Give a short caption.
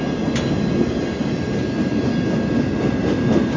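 Freight cars of a passing manifest train rolling by, with a steady rumble of steel wheels on the rails and rapid clicking over the rail joints.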